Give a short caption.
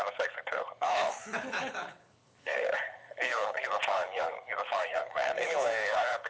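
Speech only: voices talking.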